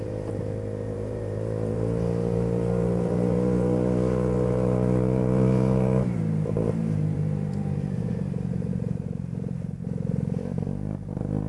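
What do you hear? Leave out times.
2006 Baotian BT50QT-9D scooter's 50 cc four-stroke 139QMB engine running under way. Its pitch rises as it accelerates and falls as it eases off several times.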